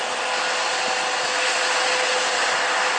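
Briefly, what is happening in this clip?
2TE116U two-section diesel locomotive with its 16-cylinder diesel engines running under load as it approaches with a freight train.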